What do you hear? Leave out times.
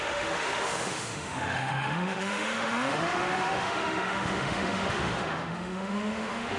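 Drift cars' engines revving hard, the pitch climbing and dropping again and again as the throttle is worked through the slides, over the continuous squeal of sliding, spinning tyres.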